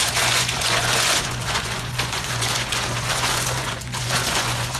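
Plastic mailing bag crinkling as it is torn open and handled, a continuous rustle with a couple of sharper crackles in the first second and a half.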